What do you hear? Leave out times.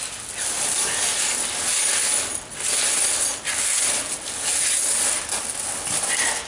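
Steel tire chain links jingling and clinking as the chain is unhooked and pulled around a car tire and over a concrete floor.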